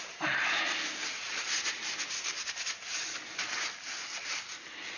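Handling noises from clearing a table: a broad rustle about half a second in, then many small clicks, taps and rustles as things are wiped and moved.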